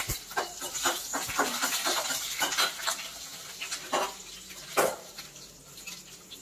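Hot oil crackling and spitting in a steel kadai as broken dried red chillies fry with popped mustard seeds and golden-brown chana dal, a steel ladle stirring against the pan. The crackling is dense at first and thins out, with two louder pops about three and a half and four and a half seconds in.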